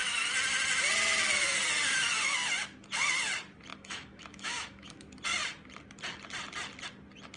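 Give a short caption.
Cordless drill spinning a glue-loaded half-inch wooden dowel into a pocket hole in a chair.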